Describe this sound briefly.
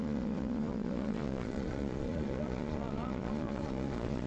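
Jet ski engine running steadily under way.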